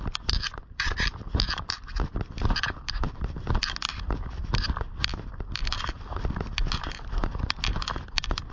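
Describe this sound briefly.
Footsteps of a person walking along an outdoor trail: a steady run of short, irregular scuffs and clicks over a low rumble.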